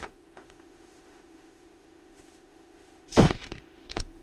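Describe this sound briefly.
Small clicks and knocks of things being handled on a drawing desk.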